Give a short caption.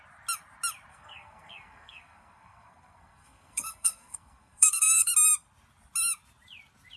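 A squeaky toy ball being chewed by a Border Terrier puppy.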